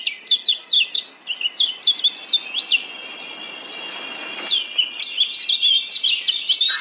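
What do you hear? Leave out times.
Kecial kuning, the Lombok yellow white-eye, singing a fast, high-pitched twittering chatter in long runs.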